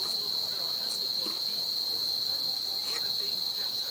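Steady high-pitched insect drone, a constant unbroken whine, with a few faint scrapes of hands spreading wet cement mortar.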